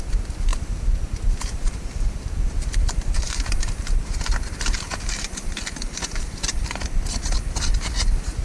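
Aluminium foil crinkling as a wrapped homemade fuel tablet is unwrapped by hand: scattered crackles at first, then a dense run of them from about three seconds in.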